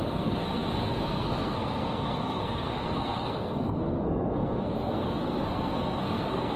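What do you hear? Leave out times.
Whitewater rapids rushing around a kayak, picked up by a camera mounted just above the water: a loud, steady rushing noise heavy in the low end.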